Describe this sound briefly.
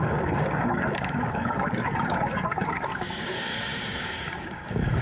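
Scuba diver breathing through a regulator underwater.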